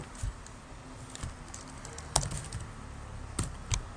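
Computer keyboard keystrokes typed slowly: about eight faint, separate key clicks at uneven intervals over a quiet background hiss.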